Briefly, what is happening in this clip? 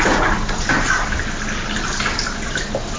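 Bearded Collie puppies moving about on a hard floor: scattered light clicks and taps, irregular and fairly faint.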